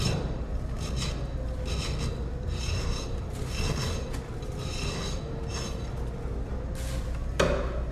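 Draw knife shaving a plaster cast, with repeated scraping strokes about once a second. A sharper, louder stroke comes near the end.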